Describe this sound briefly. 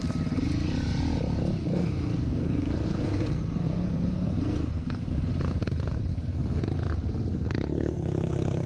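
Off-road dirt bike engine running under load on a rough trail, its pitch rising and falling as the throttle is worked, with rattle from the bike over the bumps.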